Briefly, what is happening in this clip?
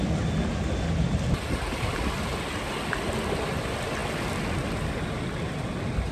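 Floodwater rushing over a street as a loud, dense hiss of flowing water.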